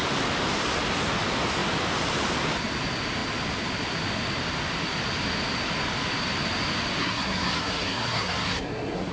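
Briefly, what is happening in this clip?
Rushing water from a river and waterfall running high after heavy rain, a loud steady roar.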